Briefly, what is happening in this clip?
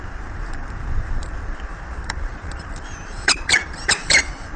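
Steady wind rumble on the nest-cam microphone.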